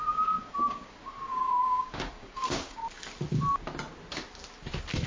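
A person whistling a short tune of held notes, with several sharp knocks and clatters in between.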